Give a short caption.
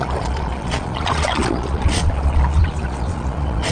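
Ducks bathing in a shallow plastic tub of water: scattered light splashes and dabbling, with drips.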